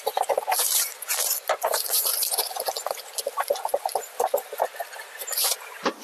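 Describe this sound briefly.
Phillips screwdriver backing a screw out of the plastic bumper and fender liner, a run of small irregular clicks and scrapes as the screw turns and the plastic shifts.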